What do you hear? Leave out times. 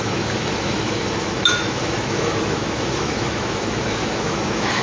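A wok of dry-pot bullfrog simmering steadily over a portable butane burner.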